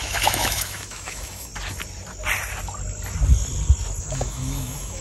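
Footsteps and scuffing on a dry dirt bank, a few scattered scrapes, with crickets chirping faintly in the background.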